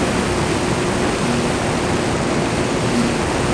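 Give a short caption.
Onboard sound of a ParkZone T-28 Trojan electric RC plane in flight: a steady rush of wind over the belly-mounted camera's microphone, with the thin hum of the motor and propeller underneath.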